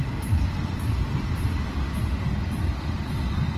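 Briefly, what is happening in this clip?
Steady low background rumble, with a few faint clicks scattered through it.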